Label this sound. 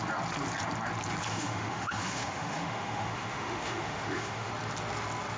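hand mixing food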